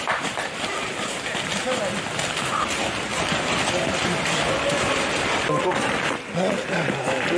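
Several runners' footsteps on a path of fallen leaves, with indistinct voices in the second half.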